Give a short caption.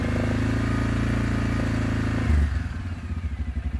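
2007 Suzuki KingQuad 700's single-cylinder four-stroke engine running.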